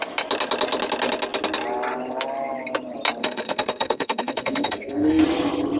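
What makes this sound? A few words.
steel pick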